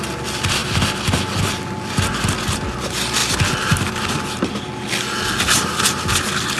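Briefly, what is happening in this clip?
Damp paper towel rubbed back and forth over a sheet of leatherette patches: a run of short, irregular scuffs and rubs.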